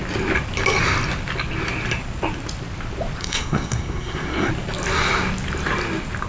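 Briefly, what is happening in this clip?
Close-up chewing of chicken noodles, with a metal spoon and fork clinking against a ceramic bowl now and then in sharp single clicks.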